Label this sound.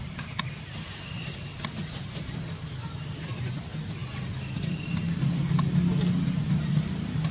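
vehicle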